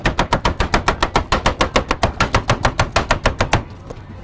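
Knife chopping rapidly and evenly on a cutting board, about eight strokes a second, stopping a little before the end.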